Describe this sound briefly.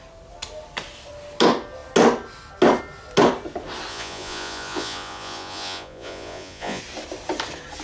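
Plastic toys knocking and clattering as a toddler bangs and handles them.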